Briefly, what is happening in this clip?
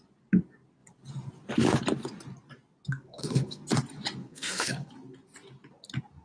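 A cardboard gift box being handled and shifted in the hands, rubbing and scraping in several short rustling bursts.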